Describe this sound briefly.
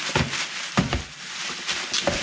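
Plastic bags rustling and crinkling as hands rummage through a bagged garbage can, with a string of sharper crackles.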